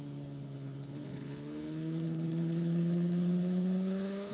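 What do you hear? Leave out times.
Onboard sound of a 1984 Yamaha RD500's liquid-cooled 499 cc V4 two-stroke engine on the road. It pulls through the gears.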